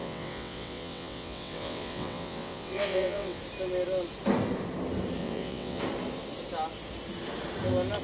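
Steady mechanical noise from an Isuzu 3AD1 three-cylinder diesel engine, with a sharp knock about four and a half seconds in.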